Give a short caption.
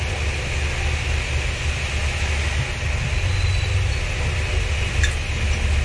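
A machine running with a low rumble and a steady hiss.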